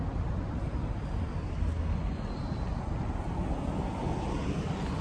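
Outdoor street ambience: a steady low rumble, with no distinct events.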